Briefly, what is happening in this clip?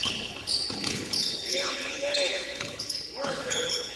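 Basketball dribbling on a hardwood gym floor during a youth game, with players and spectators calling out in the gym.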